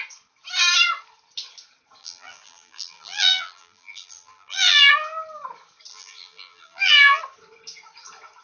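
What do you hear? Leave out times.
Small kitten meowing repeatedly while being washed: about eight loud, falling cries.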